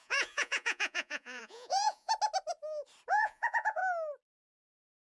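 High-pitched giggling in quick runs of short syllables, then a few longer falling notes, stopping abruptly about four and a half seconds in.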